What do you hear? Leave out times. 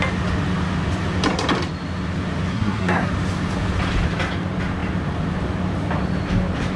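Steady low rumble with a hum under it, crossed by scattered clinks and knocks of steel idli-steamer trays and a steel plate being handled.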